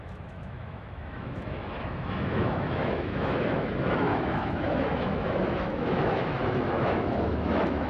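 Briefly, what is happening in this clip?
Boeing 737-500 airliner's twin CFM56-3 turbofan engines at takeoff thrust as it lifts off and climbs past.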